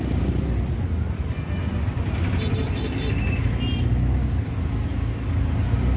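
Dense road traffic passing close by: buses, cars and auto-rickshaws with a steady low engine rumble. A few short high-pitched tones sound about two to three seconds in.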